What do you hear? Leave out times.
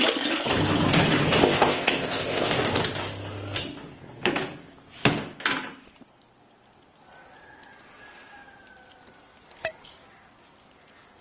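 Water running steadily, as from a tap filling a tub.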